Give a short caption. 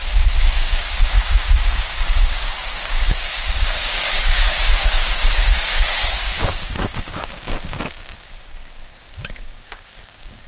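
Stir-fried pork and vegetables sizzling in a hot pan while being stirred, with many quick clicks and scrapes of the spatula against the pan.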